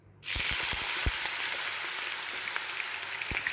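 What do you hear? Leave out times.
Thin raw-banana slices, soaked in turmeric-salt water and drained, going into hot oil to deep-fry.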